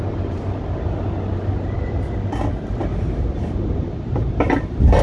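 Steady road rumble of a vehicle driving, with a few sharp knocks about four and a half seconds in, after which the low rumble suddenly grows much louder.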